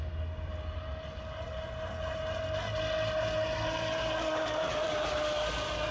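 Thunder Tiger Outlaw OBL radio-controlled speedboat's brushless motor whining at a steady pitch over the hiss of water spraying off the hull. It grows louder as the boat passes close about four and a half seconds in, then fades.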